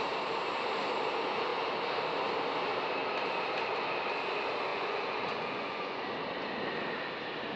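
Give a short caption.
Bucharest Metro M5 train running through a tunnel, heard from inside the carriage: a loud, steady rush of wheel and tunnel noise with faint motor whines gliding in pitch.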